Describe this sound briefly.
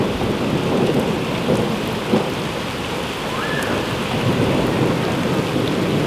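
Heavy rain falling steadily with rolling thunder.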